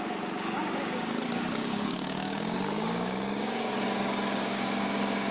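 Diesel tractor engines running, the New Holland 3630 nearest. A little past one and a half seconds in, an engine revs up over about two seconds and then holds at the higher speed.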